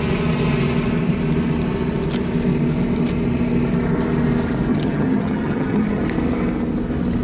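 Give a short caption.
Helicopter flying low overhead, its rotor and engine running with a steady drone.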